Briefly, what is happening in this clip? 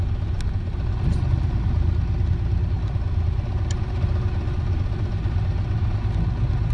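Diesel engine of an Isuzu PJ-LV234N1 city bus, heard from inside the passenger cabin as the bus runs.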